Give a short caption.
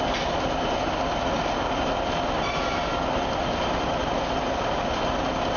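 Sawmill flat-belt drive running.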